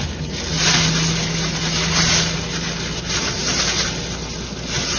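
Knife slicing through raw chicken breast on a plastic cutting board: a few soft, irregular scrapes, with light crinkling of plastic food-prep gloves, over a faint steady hum.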